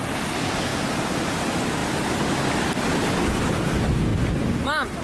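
Ocean surf washing in on a sandy beach, a steady rush of breaking waves, with wind rumbling on the microphone, strongest toward the end. A short voice sound breaks in near the end.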